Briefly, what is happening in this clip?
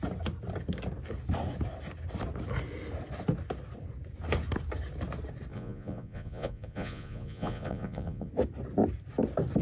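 Gloved hands working among the fuel lines and connectors around a diesel fuel filter: scattered light clicks, knocks and scraping of plastic and metal parts.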